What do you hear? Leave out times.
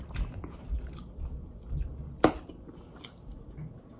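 Close-miked chewing of a mouthful of pad thai noodles.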